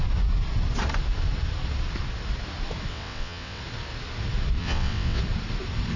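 Wind buffeting the microphone: an uneven low rumble over a steady hiss, with two short clicks, one about half a second in and one near the end.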